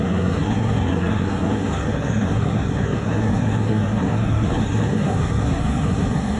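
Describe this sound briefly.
Small red combine harvester running steadily as it cuts standing wheat: its engine and threshing machinery hum, with a steady whine held over them.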